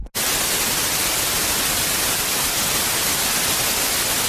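Steady, loud TV static hiss, like an untuned analogue television, cutting in abruptly a fraction of a second in.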